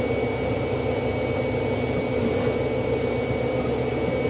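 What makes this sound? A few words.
hum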